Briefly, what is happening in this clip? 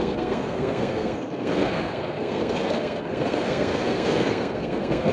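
Wind rushing over an action camera's microphone, mixed with tyre and frame noise from a mountain bike riding fast down a dirt and gravel trail, with a few sharp knocks.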